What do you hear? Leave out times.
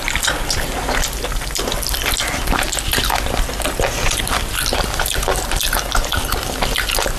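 Close-up eating sounds of several people chewing and biting tandoori chicken lollipops and fried rice by hand, with frequent wet mouth clicks and smacks.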